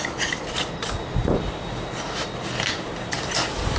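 Light handling noise as a TV power-supply circuit board is moved about on a table: scattered soft clicks and rustles, with one dull thump about one and a half seconds in.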